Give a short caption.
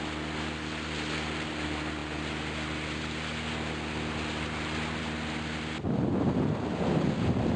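A boat's motor running steadily under the rush of water.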